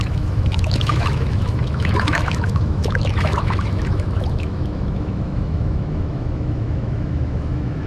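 Shallow pond water splashing and sloshing around a hand as a largemouth bass is released, the splashing dying away about halfway through. A steady low wind rumble on the microphone lies underneath.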